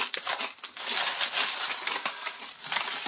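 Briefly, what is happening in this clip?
Lorenz Crunchips potato chips crunching and snapping.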